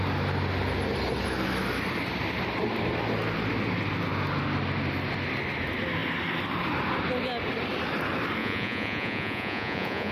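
Road traffic passing at a street crossing: a car's engine hums close by for the first half, then fades, over a steady rush of traffic noise.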